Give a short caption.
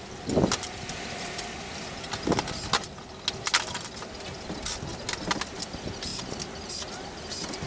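Thin wire jingling and clinking against a plywood tabletop as it is handled and worked, with irregular sharp clicks and taps.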